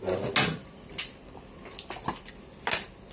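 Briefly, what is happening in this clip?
A few sharp clicks and knocks of plastic food containers and packets being handled on a table.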